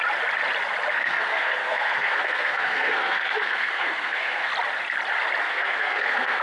Kelvin Walkway, Glasgow, UK - Kelvin Hydrophone
Recorded on a Sound Devices 633 with an Aquarian Audio H2a Hydrophone